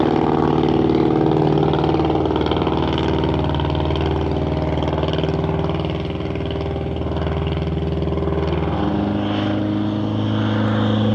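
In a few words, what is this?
aircraft engine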